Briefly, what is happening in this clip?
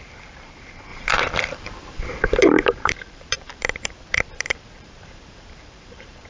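GoPro Hero 3 Black in its waterproof housing knocking and scraping as it is handled and lowered through a hole in lake ice.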